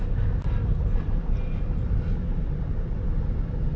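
Vehicle engine and road noise heard inside the cab while driving on a snowy road: a steady low rumble with no sharp events.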